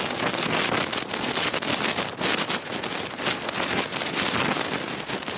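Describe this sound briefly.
Wind buffeting the microphone of a 360 camera mounted on a moving car: a loud, irregularly swelling rush of air noise.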